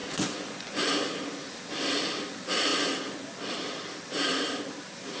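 A man breathing audibly through his nose, about five short breaths roughly a second apart, after a single sharp click just after the start.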